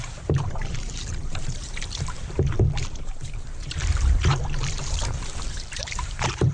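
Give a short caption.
Canoe under paddle: water swishing and splashing along the hull with each stroke, over a throbbing rumble and frequent knocks carried through the boat to the camera mount, which gives the sound a clunky tone.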